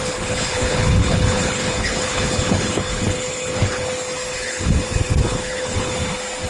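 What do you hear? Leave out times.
Ferrex 20-volt cordless handheld vacuum switched on.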